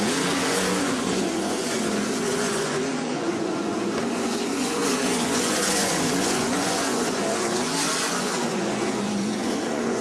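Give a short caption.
A field of V8 sprintcars racing on a dirt oval, several engines heard at once, their notes rising and falling as the cars come off and onto the throttle around the track.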